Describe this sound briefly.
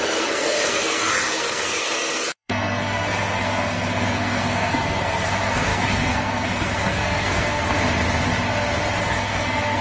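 Steady rushing noise, cut into several separate stretches.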